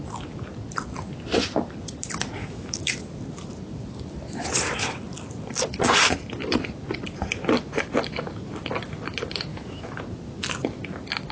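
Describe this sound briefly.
Close-miked chewing of a dense, fudgy chocolate hazelnut cake: a steady run of sticky mouth clicks and lip smacks.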